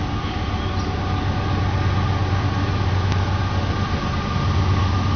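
A steady low rumble with a faint hum above it, holding an even level throughout.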